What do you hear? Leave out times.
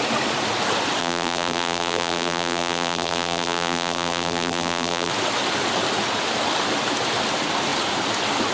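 Small rocky brook rushing steadily over a little cascade between boulders.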